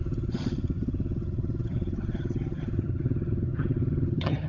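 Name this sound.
dirt bike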